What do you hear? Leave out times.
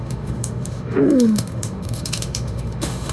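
Small plastic doll parts clicking and scraping as tiny pigtail pieces are pushed onto a mini doll's head.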